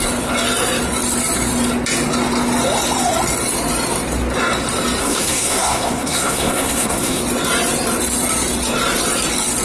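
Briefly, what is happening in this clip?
A metal spoon stirring wine and sugar in an aluminium pot, scraping and clinking against the pot as the sugar dissolves in the heating wine. The stirring is steady, with scattered small clinks.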